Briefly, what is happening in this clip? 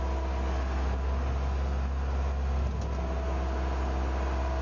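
Bobcat 843 skid steer's 54-horsepower Isuzu diesel running steadily, heard from inside the cab.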